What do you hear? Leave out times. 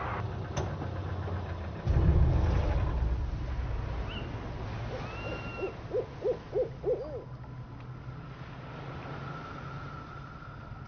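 An owl hooting in two quick runs of four or five hoots.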